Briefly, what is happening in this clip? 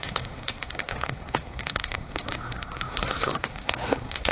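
Wood campfire of split logs crackling.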